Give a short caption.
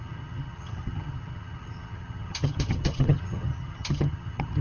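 Computer keyboard keystrokes and mouse clicks, coming in scattered short clusters, over a steady low hum.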